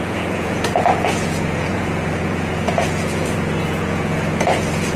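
Steel spoon clicking against a plastic tub and a steel bowl as cornflour is scooped onto mashed potato: a few light clicks about a second in, at three seconds and near the end, over a steady low hum.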